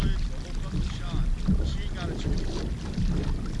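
Wind rumbling on the microphone, with faint, indistinct voices in between.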